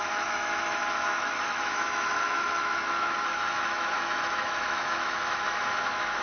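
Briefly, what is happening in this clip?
LeBlond 16" x 80" toolmaker's lathe with its 5 hp drive motor running, and a few clicks as the control levers are worked.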